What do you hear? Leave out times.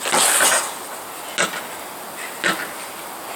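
Basketball bouncing as it is dribbled.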